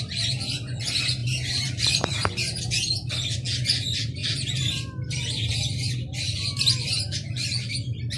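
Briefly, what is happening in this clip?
Many small birds chirping and twittering without a break, over a steady low hum.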